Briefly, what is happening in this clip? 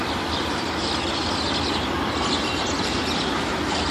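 Steady distant rumble of a train approaching behind twin Indian Railways WDM diesel locomotives, with no horn yet.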